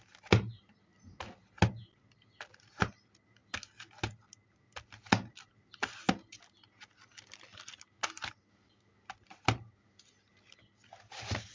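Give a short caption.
Unboxing of modeling clay by hand on a tabletop.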